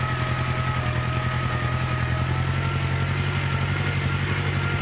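Engine of a farm vehicle running steadily at a low, even speed, a continuous hum.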